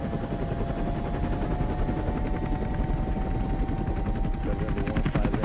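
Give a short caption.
A motor with a rapid chopping beat, growing steadily louder as it approaches, with a gliding whine part way through.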